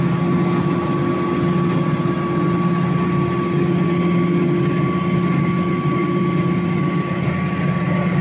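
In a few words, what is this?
rice mill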